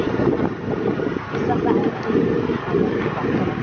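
A motor vehicle's engine running hard under load, its level pulsing unevenly, as it climbs a steep dirt track.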